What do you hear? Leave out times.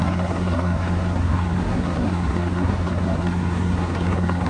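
Helicopter in flight heard from inside the cabin: steady rotor and engine noise with a strong low hum that holds level throughout.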